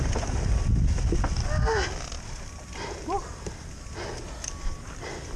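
A mountain bike on a dirt trail, its tyres rumbling with wind on the helmet microphone, then fading as the bike slows to a stop. About one and a half and three seconds in come two short calls, each falling in pitch.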